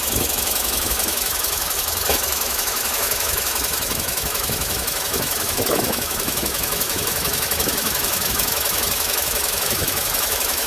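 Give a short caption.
Ford 4600 tractor's three-cylinder engine idling steadily, with a few brief thumps.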